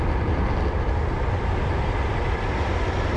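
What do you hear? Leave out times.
Wind buffeting the microphone of a bike-mounted action camera, with tyre and road noise from a road bike coasting downhill, as a steady low rumble that eases off a little as the bike slows.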